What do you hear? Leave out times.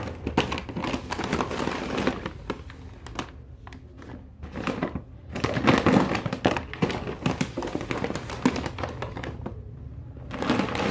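Plastic snack bags crinkling as a gloved hand presses and moves them, in irregular bursts with short pauses between.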